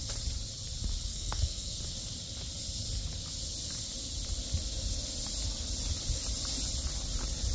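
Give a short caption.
Jungle insects droning: a steady high-pitched hiss that swells and fades slightly, over a low wind rumble on the microphone.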